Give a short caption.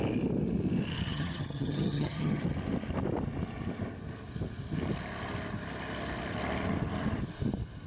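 Off-road trial truck's engine running hard under load as the truck crawls through a muddy hollow.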